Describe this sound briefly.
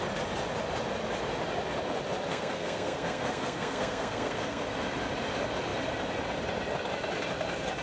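Freight train of empty centerbeam flatcars rolling past, steel wheels running on the rails with a steady rattle.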